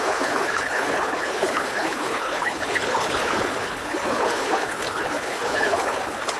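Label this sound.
river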